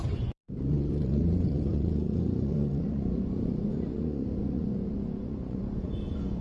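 Steady low rumble of road traffic, with vehicle engines running past; it drops out for an instant just under half a second in. A couple of faint light clinks near the end.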